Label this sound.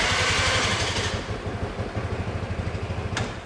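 scooter engine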